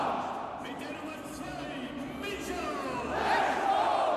Football match of FC Köln vs. FC Kaiserslautern in the Rhein-Energie-Stadium, shortly before the start. After the team line up by the stadium speaker the fans (ca. 45.000 people) sang out the hymn of the footballclub of Cologne